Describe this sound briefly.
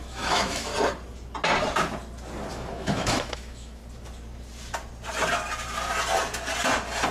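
A metal spoon scraping inside a heavy enamelled cast-iron Dutch oven and clinking against it as food is spooned out, with several sharp clinks.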